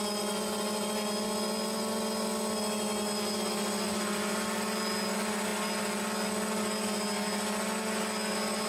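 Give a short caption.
DJI Phantom quadcopter's motors and propellers running steadily in flight: an even buzzing hum made of several fixed tones, unchanging throughout.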